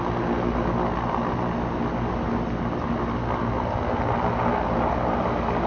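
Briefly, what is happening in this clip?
Mil Mi-8-type helicopter coming in to land.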